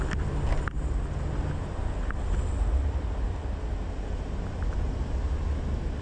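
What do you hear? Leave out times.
Steady road and traffic noise heard from a moving Segway Ninebot ES1 electric kick scooter: a heavy low rumble with a few short sharp clicks scattered through it.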